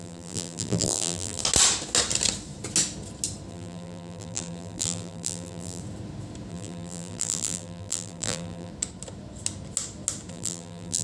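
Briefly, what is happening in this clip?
Irregular clicks, clinks and short scrapes of a screwdriver, small screws and the bottom cover panel of an HP ProBook 450 G5 laptop as the cover is unscrewed and lifted off.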